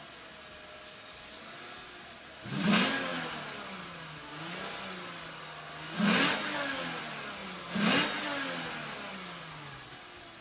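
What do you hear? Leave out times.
Lexus GS350's 3.5-litre V6 through its stock factory exhaust, heard at the tailpipe.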